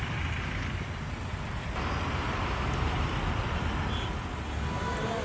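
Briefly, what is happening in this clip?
Steady low rumble of road traffic stuck in a jam: heavy vehicles and cars idling and creeping, with no horns or sharp sounds standing out.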